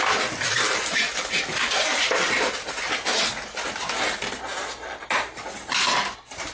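Inflated white 260 latex twisting balloons rubbing and squeaking against each other and against hands as a finished balloon skeleton is handled, with two louder squeaks a little past halfway.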